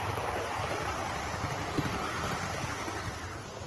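00 gauge model train running on the layout, heard as a steady rushing noise that eases off near the end.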